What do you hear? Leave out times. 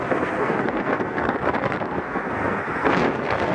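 Wind rushing over a helmet-mounted camera's microphone as a road bike moves at racing speed, steady and loud, with scattered brief clicks and knocks throughout.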